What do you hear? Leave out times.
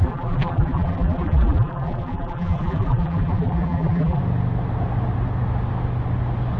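Wind and tyre rush of a vehicle driving on a highway, picked up by a camera mounted outside on the hood, with a low engine and road drone underneath.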